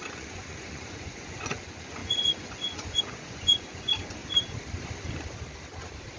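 Hand-cranked squid roller press turning, its rollers rumbling low and steady as they flatten a squid into a thin sheet. A run of six short, high squeaks comes about two seconds in.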